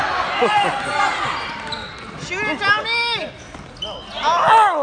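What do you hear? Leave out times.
A basketball being dribbled and bouncing on a gym's hardwood floor, with players' and spectators' voices and shouts carrying through the large hall.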